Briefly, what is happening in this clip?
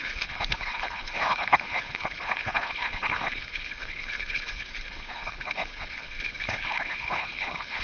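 Mountain bike rolling fast down rocky dirt singletrack: steady wind and tyre noise, with stretches of rapid rattling and clicking and a few sharp knocks from bumps.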